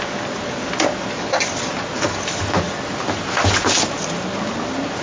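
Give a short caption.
Hands working a plastic syringe and an oil filter on a test rig over a metal tray: scattered light clicks and knocks.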